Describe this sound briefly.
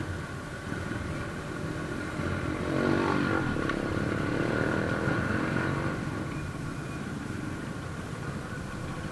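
Motorcycle engines heard from on board a moving motorcycle in a group ride, over road and wind noise.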